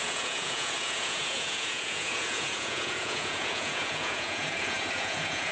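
Small petrol engine running steadily and driving a sago grating and pressing machine through a V-belt, with a low pulsing beat. The high hiss of an angle grinder on metal is mixed in.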